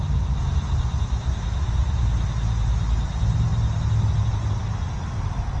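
Steady low outdoor rumble that flutters slightly in level, with a faint, pulsing high buzz above it.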